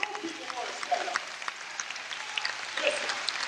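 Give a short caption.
Audience applauding steadily, with scattered voices calling out and talking within the crowd.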